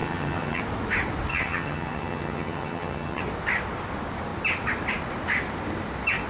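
A bird giving short, sharp calls, singly and in quick groups of two or three, several times over a steady background hiss.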